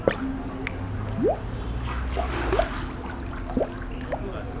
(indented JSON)
{
  "title": "Novigrad, Croatia - round hole",
  "date": "2013-07-20 22:35:00",
  "description": "sounds of sea from near the round hole",
  "latitude": "45.31",
  "longitude": "13.56",
  "timezone": "Europe/Zagreb"
}